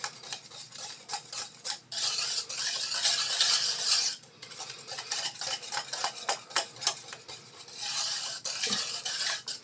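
Metal wire whisk beating thick pastry cream in a stainless steel saucepan: quick, irregular clicking and scraping of the whisk wires against the pan. It comes in two faster spells with a brief pause between them.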